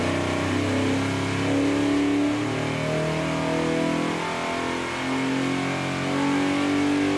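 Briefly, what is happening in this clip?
Carbureted 582-cubic-inch big-block Chevy V8 airboat engine running loud on an engine dyno.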